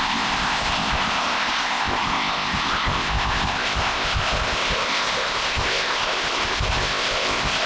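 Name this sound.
waterfall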